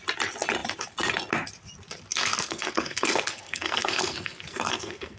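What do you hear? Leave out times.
Dyed, reformed (paste-made) gym chalk blocks being snapped and crumbled by hand: dry crunching in repeated bursts, with a few sharp snaps as pieces break off.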